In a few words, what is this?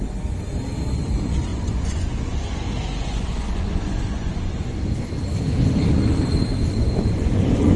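train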